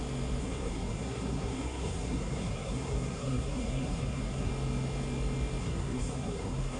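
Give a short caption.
Steady low hum over faint background noise.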